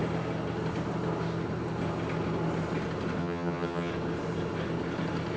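1934 Maytag Model 110 wringer washer running, a quiet, steady hum from its electric motor and gearing as a folded towel is fed through the turning wringer rolls.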